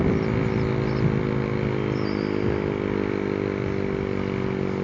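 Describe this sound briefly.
American Signal T-135 outdoor warning siren sounding a steady tone, its pitch sagging very slightly and its level gradually fading. Faint bird chirps are heard in the background.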